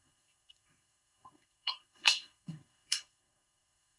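Four short knocks and clicks from someone moving about and handling things out of view, between about two and three seconds in, the second one the loudest.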